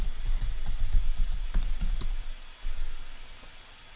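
Typing on a computer keyboard: a quick run of key presses, a brief pause, then a few more keys about three seconds in.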